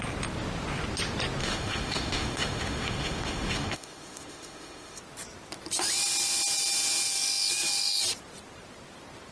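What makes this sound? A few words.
cordless drill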